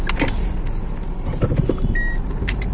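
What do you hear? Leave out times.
Car heard from inside the cabin while reversing slowly: a steady low engine and tyre rumble.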